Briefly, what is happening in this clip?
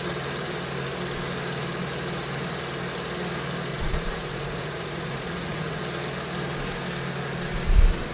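Milling machine running steadily while the table feeds through a side-to-side cutting pass in a slot. A few dull low thumps stand out.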